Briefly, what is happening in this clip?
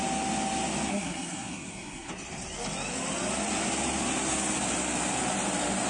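JCB 3DX backhoe loader's diesel engine working under load, revving up and easing back over and over as the machine drives and levels soil.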